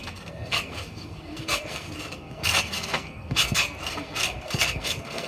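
A trampoline being bounced on: short, irregular strokes as the mat is hit and the steel springs creak and rasp with each bounce.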